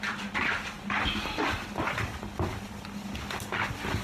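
A few light knocks and clicks of tools and small objects being handled, with a sharp click about two and a half seconds in.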